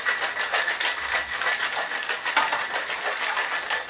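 Ice rattling hard inside a metal cocktail shaker being shaken vigorously, stopping shortly before the end.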